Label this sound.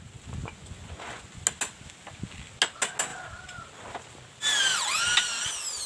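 drill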